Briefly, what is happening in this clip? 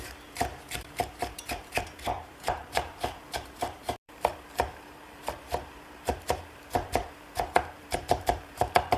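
Chinese cleaver dicing a green bell pepper on a wooden cutting board.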